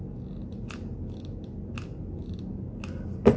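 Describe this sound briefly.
Scattered short clicks and light knocks of scissors and a hot glue gun being handled on a craft table.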